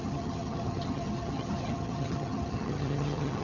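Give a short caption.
Cabin sound of a GolAZ-5225 city bus under way: steady engine drone with road noise.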